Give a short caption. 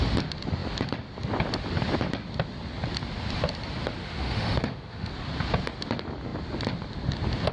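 Aerial firework shells bursting over and over, many sharp bangs and crackles in quick succession.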